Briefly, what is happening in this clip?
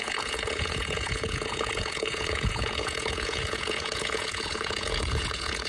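A steady rush of running water with irregular low thumps throughout.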